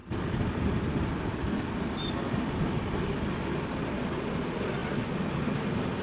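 Moving passenger train heard from an open coach door: a steady, low rumble of the wheels running on the track, cutting in abruptly just after the start.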